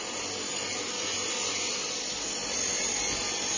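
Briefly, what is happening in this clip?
Bench grinder running with a steel hacksaw blade held against its abrasive wheel: a steady grinding hiss over the motor's hum as an edge is ground onto the blade to make a knife.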